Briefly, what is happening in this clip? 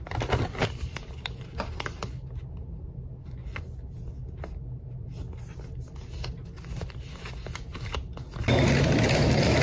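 Crinkling and tearing handling noises with scattered clicks.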